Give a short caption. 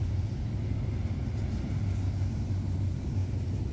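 A freight train's double-stack and single-stack container cars rolling past in a steady, continuous rumble of wheels on the rails.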